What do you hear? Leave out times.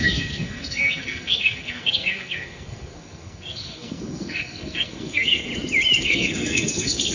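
Several songbirds chirping and singing, with repeated trilling phrases and high thin notes, over a low rumble.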